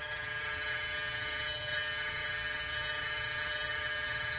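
Kemei 1123 electric foil shaver running at full speed, a steady buzz at about 9,000 RPM.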